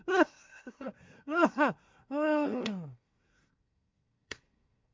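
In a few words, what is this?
laughter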